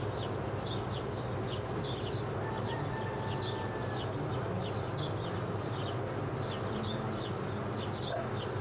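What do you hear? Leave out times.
Live featherless nestling bird peeping.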